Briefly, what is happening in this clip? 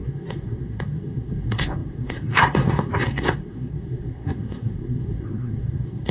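Pages of a paperback manga volume being handled and turned by hand: soft scattered paper rustles and ticks.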